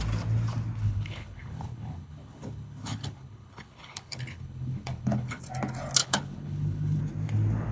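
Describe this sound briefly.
Light metallic clicks and clinks, scattered irregularly over a steady low hum, typical of tools and parts being handled during a clutch master cylinder job.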